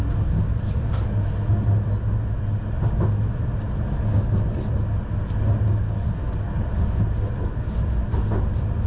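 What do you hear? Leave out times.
Tram heard from inside the car as it gets under way and runs along the track: a steady low rumble of wheels on rails.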